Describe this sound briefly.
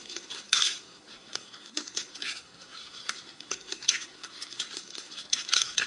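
A metal spoon stirring oats into beaten eggs in a ceramic bowl, clinking and scraping against the bowl in quick, irregular clicks.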